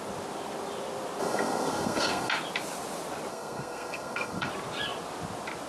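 A few light metallic taps and clicks, the sharpest about two and a half seconds in, from a soldering iron tip working solder onto a steel crankshaft thrust half-washer held in pliers, over a faint steady hum. The washer is being tinned on its back to build up its thickness and take up the crankshaft's axial end play.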